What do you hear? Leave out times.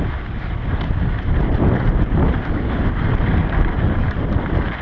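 Heavy wind buffeting on a helmet- or bike-mounted GoPro microphone while a mountain bike rides fast over dry dirt singletrack, with tyre rumble and rattle from the bike over the rough trail.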